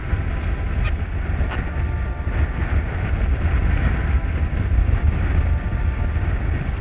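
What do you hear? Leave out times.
Wind buffeting the microphone with a heavy low rumble, over the rush of water along the hulls of a Weta trimaran under sail.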